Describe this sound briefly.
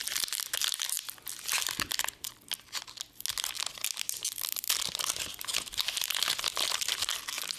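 A foil Pokémon card booster pack wrapper crinkling as it is handled and torn open by hand: a dense, unbroken run of sharp crackles.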